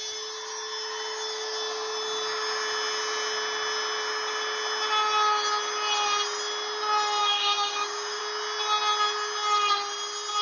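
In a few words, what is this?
rotary tool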